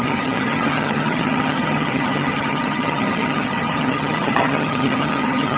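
Steady blower hum and airflow of a laminar air flow cabinet running, with one sharp click about four and a half seconds in.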